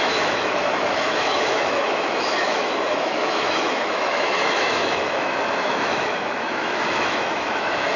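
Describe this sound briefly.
Double-stack container well cars of a freight train rolling past close by: a steady clatter of steel wheels on rail with regular clicks as the wheels cross the rail joints.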